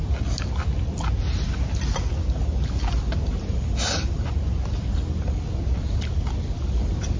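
People eating outdoors: faint chewing and small clicks of a spoon on plates and bowls, over a steady low rumble of wind on the microphone. One short, louder noisy sound about four seconds in, as the man takes a bite.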